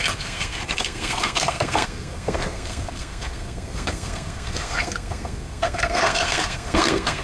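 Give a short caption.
Cardboard packaging handled and slid off a table.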